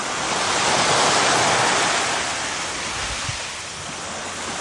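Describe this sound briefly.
Small waves breaking and washing up a sandy beach.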